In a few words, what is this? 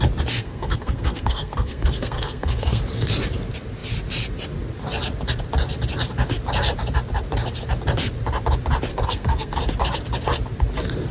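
pencil writing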